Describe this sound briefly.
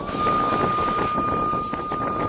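Spindle of a STYLECNC STM1530D automatic-tool-change CNC wood router spinning up.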